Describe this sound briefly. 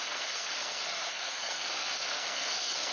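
Airbus EC120B Colibri helicopter running on the ground, its Turbomeca Arrius 2F turboshaft engine and main rotor turning: a steady high turbine whine over the dense rotor and exhaust noise.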